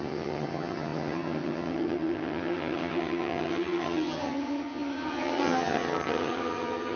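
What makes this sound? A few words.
race car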